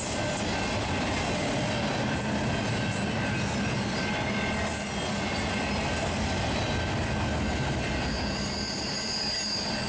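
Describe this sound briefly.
BNSF double-stack intermodal freight cars rolling past at close range: a steady, loud rumble and clatter of wheels on rail.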